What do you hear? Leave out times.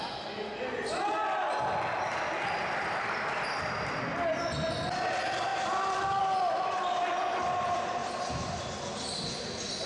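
Basketball game on an indoor hardwood court: the ball dribbling and players' sneakers squeaking, with players and coaches shouting throughout.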